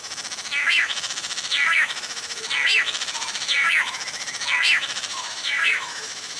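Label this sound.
animal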